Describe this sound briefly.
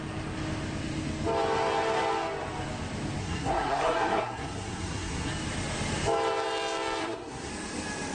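Air horn of a Norfolk Southern GE Dash 9-44CW diesel locomotive sounding the long, long, short, long grade-crossing signal over the low rumble of its engine.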